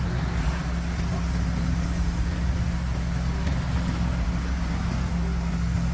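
Asphalt paver's diesel engine running steadily while laying asphalt, a constant low drone.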